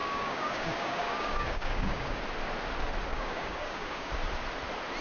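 Small waves breaking and washing through shallow surf in a steady hiss, with a deeper rumble about one and a half to five seconds in.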